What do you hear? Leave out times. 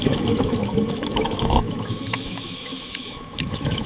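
Scuba diver breathing through a regulator underwater.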